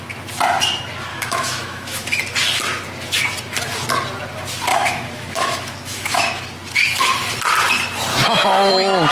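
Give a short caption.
A long pickleball rally.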